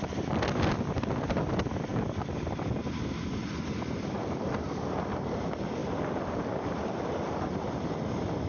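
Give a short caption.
Passenger train running: a steady rumble of wheels on the track with wind on the microphone.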